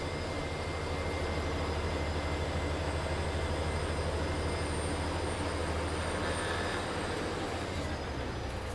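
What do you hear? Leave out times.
A 1996 MCA Marathon high-deck coach with a Detroit Diesel Series 60 14-litre six-cylinder turbo diesel, driving, heard from inside the passenger cabin.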